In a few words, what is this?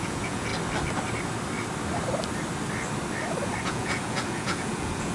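turkey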